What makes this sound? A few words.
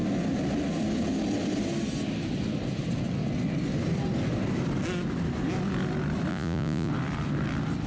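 motocross bikes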